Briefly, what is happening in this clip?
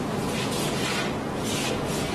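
Hands rubbing and squeezing a crumbly flour mixture of rice and wheat flour, yogurt and oil in a mixing bowl.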